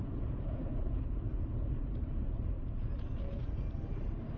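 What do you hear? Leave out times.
Steady wind buffeting the microphone while cycling at speed, mixed with the hum of road traffic passing on the adjacent road.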